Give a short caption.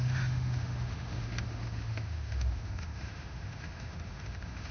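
Lobster tails sizzling on a charcoal grill grate, with faint crackling from the hot coals.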